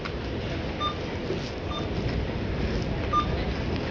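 Supermarket checkout barcode scanners beeping: three short beeps of one pitch at uneven gaps, over a steady low hum of store noise.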